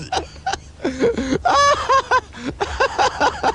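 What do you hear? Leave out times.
Voices in quick, short bursts of chatter that the recogniser could not turn into words.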